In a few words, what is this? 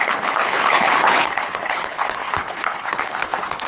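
applause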